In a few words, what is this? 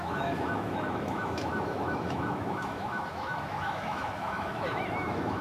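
siren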